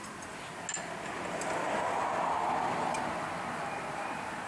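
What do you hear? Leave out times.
Road traffic passing, swelling and fading a few times, with sharp metal clinks of hand tools working on the quad bike's chain adjuster nuts, including a quick run of several clinks later on.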